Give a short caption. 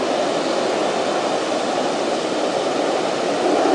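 Elbe floodwater pouring over a washed-out embankment edge and rushing past in a fast current: a steady, even rushing of water.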